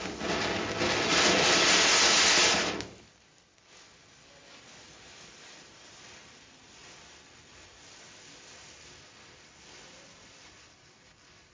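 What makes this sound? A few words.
firecracker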